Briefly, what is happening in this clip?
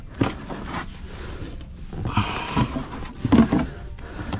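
Scattered handling noises, scrapes and small knocks.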